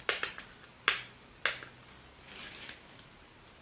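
Fingertips picking and scratching at the edge of a roll of self-adhesive sandpaper to lift its end: about five faint, sharp clicks in the first two seconds, then little more.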